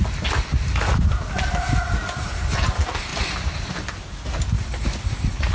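Footsteps on a street with a low wind rumble on the phone's microphone.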